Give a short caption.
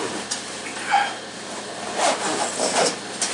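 Rustling, clicks and small knocks from a backpack and a nylon winter coat being handled and packed.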